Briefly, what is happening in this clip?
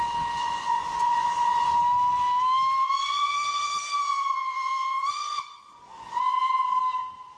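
LNER B1 steam locomotive's whistle sounding a long blast, its pitch rising slightly.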